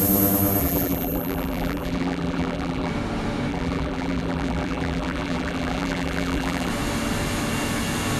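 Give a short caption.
Ultrasonic cleaning tank running, a steady hiss with faint hum tones from the agitated water.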